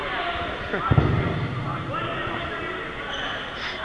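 People talking, with a laugh, and a single low thump about a second in, a dodgeball bouncing on the sports hall floor.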